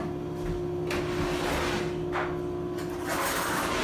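A few short knocks and clatters of kitchen utensils and drawers as a fork is fetched, then a denser scraping clatter near the end, over a steady low hum.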